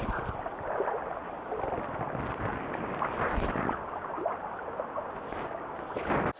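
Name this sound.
river water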